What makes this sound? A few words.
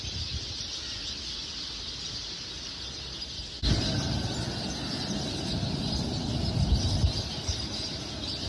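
birds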